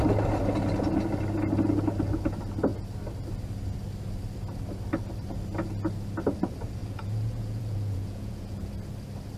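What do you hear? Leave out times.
Rumble and rattle of a Max II 6x6 amphibious ATV being flat-towed behind a Nissan Frontier pickup, with the pickup's engine running ahead.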